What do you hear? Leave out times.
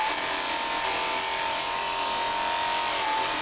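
Cordless electric dog clippers running with a steady high hum as they shave a cocker spaniel's throat and muzzle.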